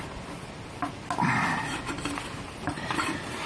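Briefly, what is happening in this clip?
Handling noise from the air-cleaner housing being lifted off a carburettor and moved around: several light clicks and knocks with brief rustling and scraping between them.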